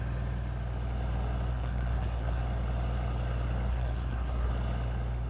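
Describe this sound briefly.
Steady low hum of a moored 499-ton fisheries patrol ship's onboard machinery running at a constant idle.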